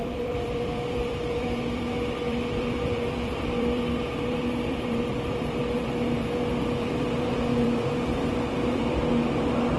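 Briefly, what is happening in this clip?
A Taiwan Railway EMU900 electric multiple unit moving along the platform as it departs, with the steady hum and whine of its electric drive over the rumble of its wheels on the rails.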